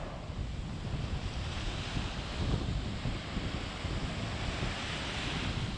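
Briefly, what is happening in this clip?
Small ocean waves breaking and washing up a sandy beach.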